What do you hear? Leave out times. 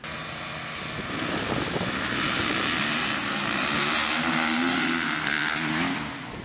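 A pack of motocross bikes racing, their engines revving up and falling away as they accelerate and pass.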